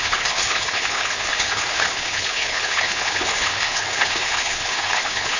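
Chicken frying in hot oil: a steady sizzle with scattered small crackles of spitting oil.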